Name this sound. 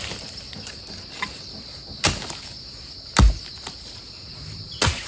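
hoe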